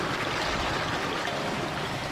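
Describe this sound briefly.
Steady rushing wind buffeting the microphone, mixed with the sea's surf, with no separate events standing out.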